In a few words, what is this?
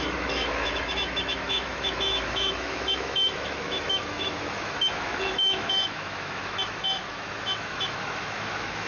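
tractor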